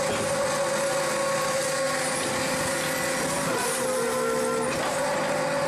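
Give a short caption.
A scallop dredging boat's machinery running with a steady drone.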